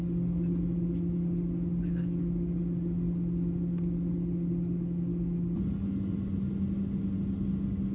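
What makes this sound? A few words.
airplane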